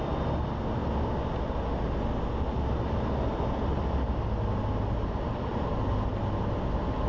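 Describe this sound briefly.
Engine and propeller of a KhAZ-30 light aircraft running with wind noise, heard from inside the cockpit through the landing approach to the ground.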